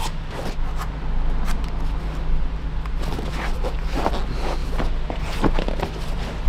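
A stiff hand brush scrubbing over a leather hiking boot in quick, irregular strokes, over a steady low hum.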